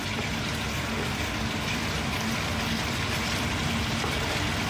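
Steady background noise: an even low hum and hiss with a faint steady tone, with no single event standing out.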